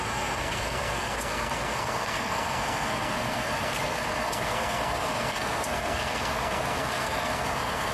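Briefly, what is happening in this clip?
Diesel locomotive engines running steadily at low speed during a shunting move: a Krupp M250D2 diesel-hydraulic shunter pulling cars with a GE diesel-electric locomotive coupled behind. The sound is a loud, even drone throughout.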